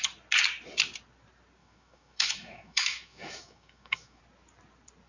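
Keys struck on a computer keyboard: three quick keystrokes in the first second, three more a couple of seconds in, and a single key a second after that.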